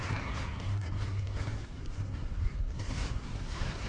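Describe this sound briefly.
Clear plastic sheeting crinkling and rustling as hands pull it over a stack of pavers and tuck it in.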